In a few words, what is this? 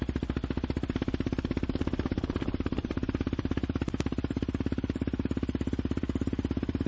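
ATV engine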